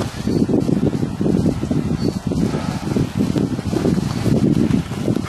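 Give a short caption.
Irregular rustling and scuffing of a dead black bear being lifted by a leg, shifted and handled on dry forest ground, with footsteps.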